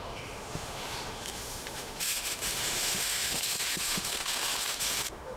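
A foil-covered metal roasting pan scraping across the floor of a brick wood-fired oven as it is pulled out. The harsh scraping lasts about three seconds and stops abruptly, after a few light knocks.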